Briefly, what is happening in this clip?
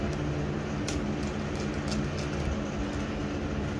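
Screwdriver working the screw terminals of a pool pump motor's wiring: a few short metallic clicks.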